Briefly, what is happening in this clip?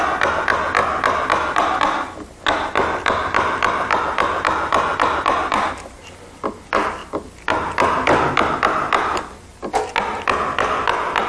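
A mallet tapping a wide 35 mm No. 7 carving gouge through wood, roughing out the wood.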